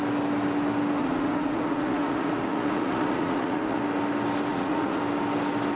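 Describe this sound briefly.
Y81-1600 hydraulic scrap-metal baler's power unit running: its electric motor and hydraulic pump give a steady hum with one strong held tone.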